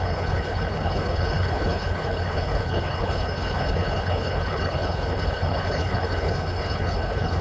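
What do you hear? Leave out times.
Norfolk Southern diesel locomotives idling at a standstill.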